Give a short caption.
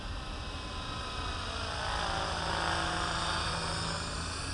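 Align T-Rex 550E electric RC helicopter in flight: a steady whine from its motor and rotor blades.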